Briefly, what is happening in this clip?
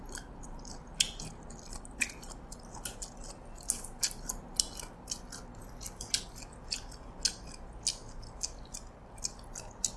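A person chewing Hokkien prawn noodles, with many sharp, irregular wet mouth clicks and smacks.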